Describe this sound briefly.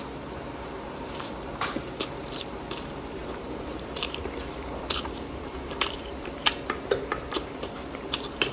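Eating rice by hand: fingers squishing and kneading rice on a plate, with scattered sharp little clicks, and chewing.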